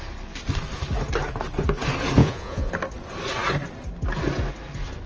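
Bubble-wrap packaging crinkling and rustling while a cardboard box is pulled out of its shipping carton, with knocks of cardboard. A sharper knock comes about two and a half seconds in.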